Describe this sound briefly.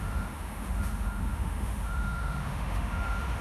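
A vehicle's reversing alarm beeping at one steady high pitch, the beeps of uneven length, over a continuous low rumble.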